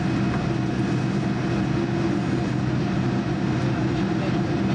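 Steady cabin noise inside a Boeing 787-9: the General Electric GEnx engines idling, heard as a low hum with a few steady low tones over a hiss of air.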